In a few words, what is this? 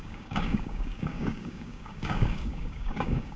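footsteps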